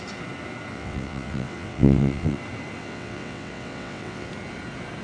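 Steady outdoor mechanical hum with a few faint high steady tones. About one and a half seconds in, a brief cluster of low rumbling thumps is the loudest sound.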